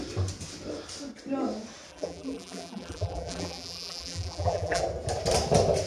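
A Dalmatian whining in short bending cries while working at a treat-dispensing toy, with scattered light clicks on a tile floor.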